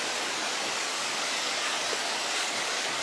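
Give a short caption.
Steady rushing of sea surf breaking on a sandy beach, an even hiss with no single waves standing out.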